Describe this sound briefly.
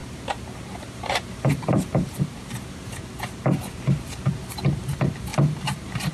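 Light clicks and ticks of small metal engine parts being fitted and turned by hand on a wooden base.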